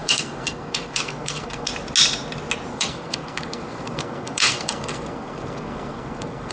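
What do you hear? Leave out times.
Screwdriver prying and scraping between a circuit board and a plastic charger case: scattered sharp clicks and snaps of metal on plastic.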